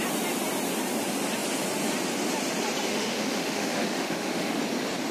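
Steady rush of white water pouring over rock ledges and through rapids in a river waterfall, a continuous even roar.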